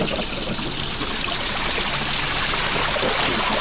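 Bath tap running into a filling bathtub, a steady splashing rush of water, with the tub's supply coming only from a pressurized diaphragm buffer tank while the mains water is shut off.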